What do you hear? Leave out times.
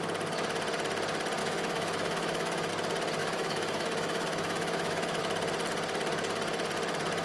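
Film projector running: a steady mechanical whir with a hum and a fast flutter in the low tones.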